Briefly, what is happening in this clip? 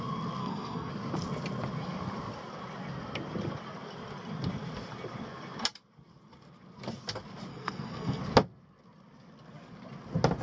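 A hinged fibreglass deck hatch over the motor well being unlatched and lifted open. There are sharp clicks and clunks.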